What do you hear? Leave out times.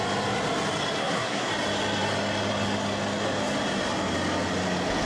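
JCB 414S wheel loader's diesel engine working hard as it climbs and pushes grass silage up the clamp, its engine note and hydraulic whine rising and falling.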